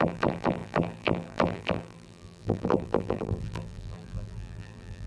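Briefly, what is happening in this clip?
Hammer driving nails into wooden floor framing.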